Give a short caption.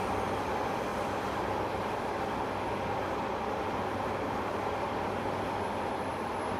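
Inside a Kawasaki C751B metro train running through an underground tunnel.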